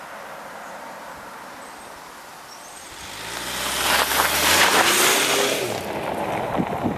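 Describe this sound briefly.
A car passing by outdoors.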